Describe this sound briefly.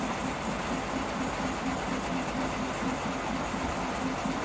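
Diesel engine of a standing narrow-gauge locomotive idling steadily with an even throb.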